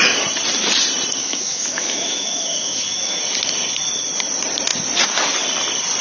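Scattered footsteps and rustling through tall grass on a canal bank, a few soft thumps and ticks, over a steady high chirring of insects.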